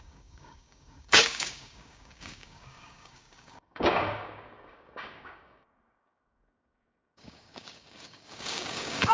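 A homemade bamboo crossbow shot: one sharp snap about a second in, followed by two shorter noisy bursts that fade. Rustling through leaves and twigs, with a few clicks, comes near the end.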